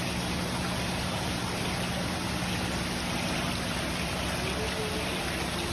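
Water rushing and swirling steadily in a children's whirlpool water-play table, with a hand swishing in it and a steady low hum underneath.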